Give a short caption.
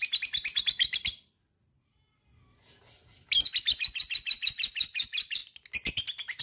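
Lovebird giving its long chattering 'ngekek' call.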